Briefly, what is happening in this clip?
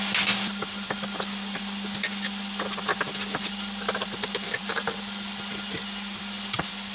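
Scattered small clicks and knocks as a screwdriver undoes the hold-down clamps and plywood pieces are handled on the CNC router's bed.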